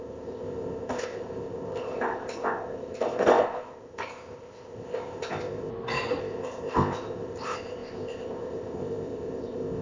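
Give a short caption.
Kitchen knife cutting tomatoes by hand, with scattered knocks and clicks of the knife and tomato pieces against the cutting board and a plastic food processor bowl, over a steady appliance hum with a constant tone.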